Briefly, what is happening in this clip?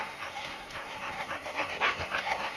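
A dog panting rhythmically.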